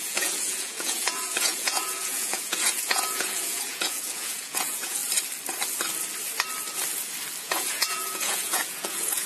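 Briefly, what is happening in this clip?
Crushed ginger and garlic sizzling in hot oil in a metal kadai, stirred steadily with a steel ladle that scrapes and clinks against the pan again and again.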